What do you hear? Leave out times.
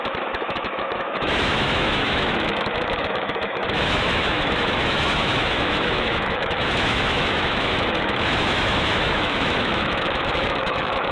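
Kawasaki KH350 air-cooled two-stroke three-cylinder engine running loud and crackly through aftermarket silencers, its revs raised and let fall back several times.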